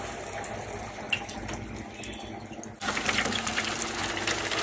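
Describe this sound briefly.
Breaded chicken patties deep-frying in an electric fryer basket.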